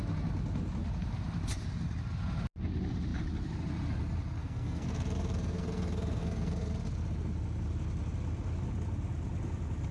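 A vehicle engine running with a steady low drone while driving slowly. The sound drops out for an instant just under three seconds in, at an edit cut.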